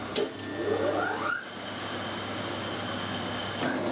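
Metal lathe switched on with a click, its motor and spindle whining up to speed over about a second, then running steadily with a high whine.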